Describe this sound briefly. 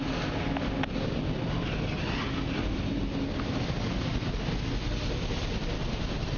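A long freight train's cars rolling past at close range, autoracks giving way to covered hoppers, with a steady rumble and rattle of steel wheels on the rails.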